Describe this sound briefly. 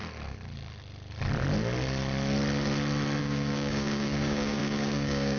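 Radio-control model airplane's engine and propeller running steadily at high power in flight.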